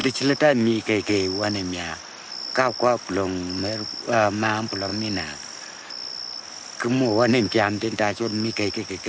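A man talking in his own non-English language, over insects chirping in short, high, evenly repeated pulses about once a second.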